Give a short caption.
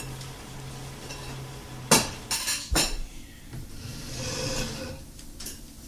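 Fork and knife clinking and scraping on a dinner plate, with a few sharp clinks.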